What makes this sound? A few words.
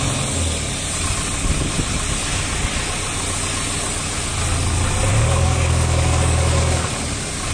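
backhoe loader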